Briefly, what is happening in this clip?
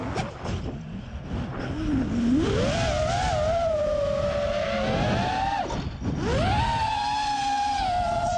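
FPV quadcopter's brushless motors and propellers whining, the pitch rising and falling with the throttle, over rough wind rush on the onboard GoPro microphone.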